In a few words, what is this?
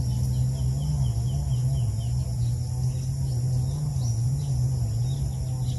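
insects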